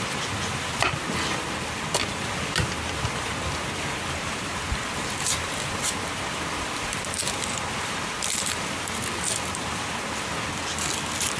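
A large knife chops down through an onion onto a wooden cutting board about half a second in, sharp and loud, with two lighter knocks soon after. Then dry onion skin crackles and rustles in short bursts as the halves are peeled by hand.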